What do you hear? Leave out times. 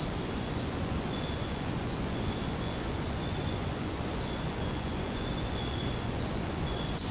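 Night insect chorus in tropical forest: several insects trilling steadily and high-pitched, their calls overlapping in pulses.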